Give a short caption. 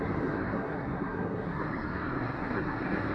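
Ocean surf breaking and washing up a sandy beach.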